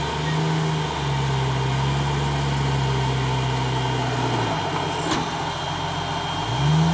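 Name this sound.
jeep engine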